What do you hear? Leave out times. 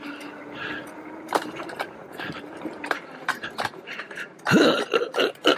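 Engwe Engine Pro fat-tyre e-bike ridden over a rough root-strewn trail: a faint steady whine from its hub motor, with scattered sharp knocks and rattles as the bike jolts over roots.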